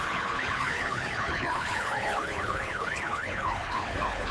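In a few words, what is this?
siren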